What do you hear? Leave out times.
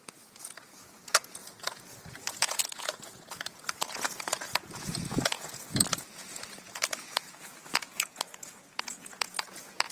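Footsteps crunching and crackling through dry fallen leaves and twigs, in irregular sharp crackles.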